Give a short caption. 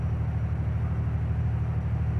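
Sewing machine running steadily, stitching a straight seam through fabric with a rapid, even rhythm of stitches over a low hum.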